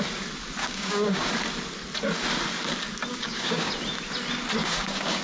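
Insects buzzing, with scattered light clicks and knocks.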